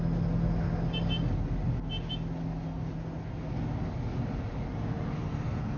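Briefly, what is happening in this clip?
Tata 916 bus's 3.3-litre four-cylinder diesel engine running while the bus drives along, heard from inside the driver's cab.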